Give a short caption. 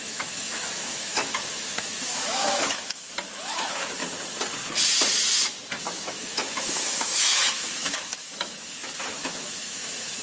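Automatic bag-making machine running.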